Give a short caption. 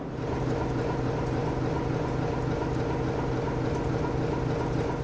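Diesel engine of NSU-class diesel-electric locomotive NSU 52, a Sulzer six-cylinder, running at idle with a steady pitched drone.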